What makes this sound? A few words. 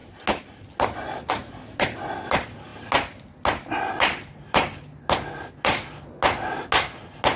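hammer on rock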